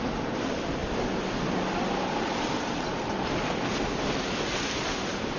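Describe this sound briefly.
Surf churning and wind buffeting the microphone, with a boat's Evinrude 200 outboard motor running beneath it.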